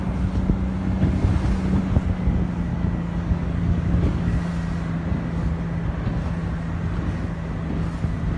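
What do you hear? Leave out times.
A motorboat's engine running steadily at speed, with wind buffeting the microphone and water rushing past the hull.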